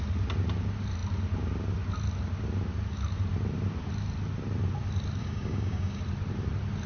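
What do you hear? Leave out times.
Domestic cat purring steadily while in labour.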